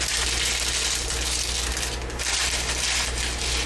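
Food wrap crinkling and rustling in irregular bursts as it is folded and wrapped around a flatbread, over a low steady hum.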